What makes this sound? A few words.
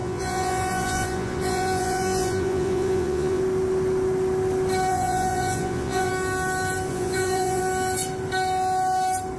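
CNC router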